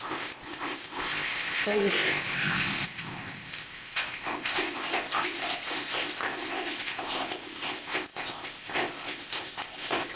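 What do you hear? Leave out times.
Chopped onions and chana dal frying in hot oil in a stainless steel kadai, a steady sizzle. A metal spoon scrapes and clicks against the pan as they are stirred.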